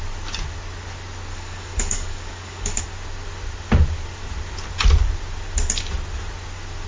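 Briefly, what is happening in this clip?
Scattered clicks of a computer mouse, some in quick press-and-release pairs, with a couple of duller thumps, over a low steady hum.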